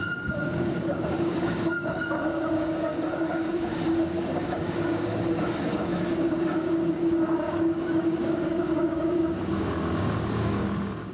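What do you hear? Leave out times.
Z1-class Melbourne tram running on street track.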